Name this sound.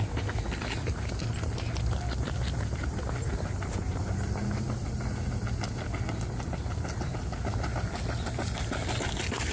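footsteps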